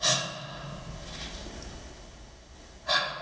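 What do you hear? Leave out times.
Ringing pitched percussion strokes of Indian classical percussion.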